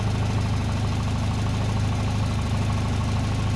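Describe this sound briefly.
Volvo 940 Turbo's four-cylinder engine idling steadily, its sparks fired by an add-on CDI module triggered by the factory TCI ignition.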